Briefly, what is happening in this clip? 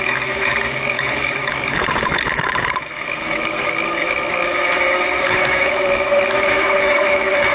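Riding noise of a bicycle in motion, picked up by a camera mounted on the bike.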